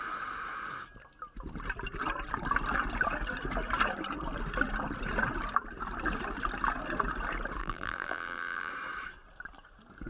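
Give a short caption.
Scuba diver breathing through a regulator underwater.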